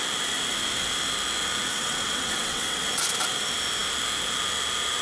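CNC milling machine cutting a metal plate with an end mill: a steady high whine over an even cutting noise, with a short clatter about two and a half seconds in. The whine drops out just before the end.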